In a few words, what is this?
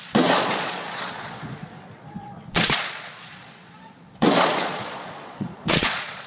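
rifle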